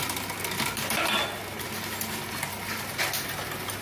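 Shimano 105 11-speed road-bike drivetrain turned by hand: the chain runs over the chainrings and cassette with light ticking and clicking, and a louder rattle about a second in.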